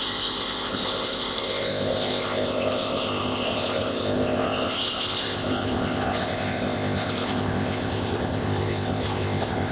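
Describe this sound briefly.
John Deere self-propelled forage harvester running under load as it picks up and chops a windrow of heavy crop: a steady low engine drone under a high whine, with the silage truck's engine running alongside.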